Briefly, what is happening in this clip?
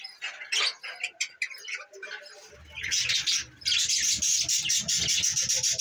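A flock of budgerigars chirping and chattering in an aviary.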